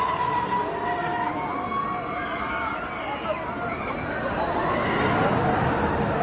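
Riders screaming on a giant swinging pendulum ride: many overlapping long yells that waver up and down in pitch, easing off in the middle and swelling again as the gondola swings back up.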